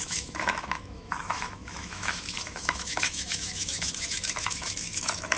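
Roasted garlic cloves rubbed under the palm against a plate, their dry papery skins rustling and scraping in quick strokes as they come loose. The rubbing eases off briefly about half a second in, then carries on.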